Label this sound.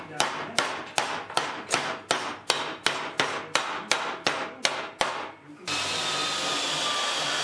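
hammer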